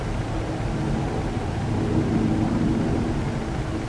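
Steady background hiss with a faint low hum and no distinct events: room tone.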